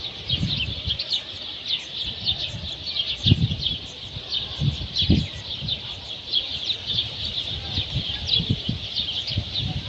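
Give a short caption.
A chorus of many small birds chirping, short high chirps overlapping thickly and continuously. Irregular low rumbles come and go underneath.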